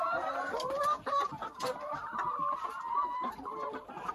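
A flock of laying hens clucking, many birds calling over one another at once.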